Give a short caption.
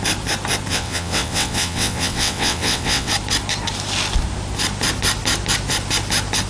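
Pastel pencil stroking lightly over Pastelmat paper in quick, evenly repeated short strokes, with a couple of brief pauses.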